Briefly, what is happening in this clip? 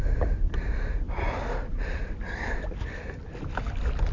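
Fast, heavy breathing of an angler straining against a big bass on the rod, with wind rumbling on the microphone.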